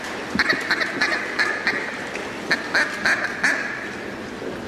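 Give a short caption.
Loud, rapid mallard-style quacking and chatter.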